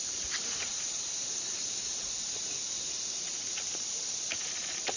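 Timber rattlesnake rattling its tail, a steady high buzz: the warning rattle of a snake pinned in tongs. A few faint clicks sound in the second half.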